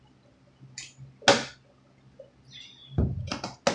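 Clear plastic food container being handled: a few sharp plastic crackles and clicks, the loudest about one and a half seconds in, with a quick run of them near the end.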